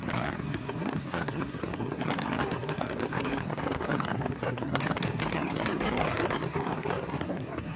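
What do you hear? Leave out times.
Steady wind buffeting the microphone while riding along a road, over a low rumble of engine and traffic noise. No horn sounds.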